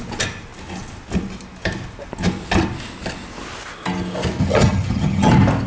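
A rusty rear brake caliper being levered off its carrier with a metal pry tool: scattered light clicks and scrapes of metal on metal, then a louder knock about five and a half seconds in as the caliper comes free.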